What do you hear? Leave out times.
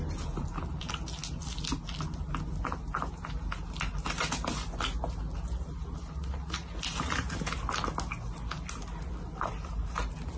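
Silicone spatula stirring melted chocolate and cocoa butter in a plastic tub, making faint, irregular scrapes and small taps against the container.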